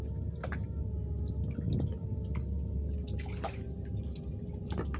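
Water dripping and lightly splashing at the surface: scattered short drips, with one broader splash about three and a half seconds in. Under it runs a steady low hum and a faint wavering tone.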